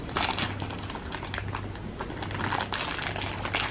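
Plastic packaging crinkling in short, irregular crackles as a small wrapped item is unwrapped by hand.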